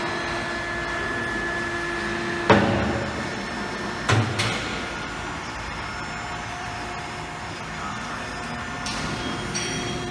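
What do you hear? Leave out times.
Electro-hydraulic clamshell grab's 7.5 kW electric motor and hydraulic pump running with a steady whine while the jaws close and open again.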